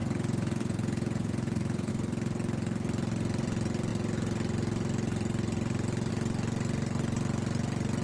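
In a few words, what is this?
boat engine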